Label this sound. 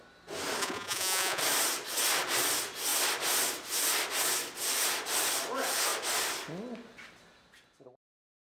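sanding block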